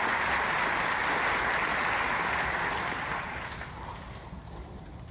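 Theatre audience applauding, the applause dying away after about three seconds.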